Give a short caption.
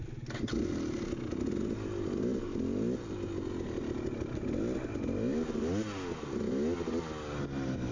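KTM dirt bike's two-stroke engine revving up and down in short throttle blips while crawling over rock slabs.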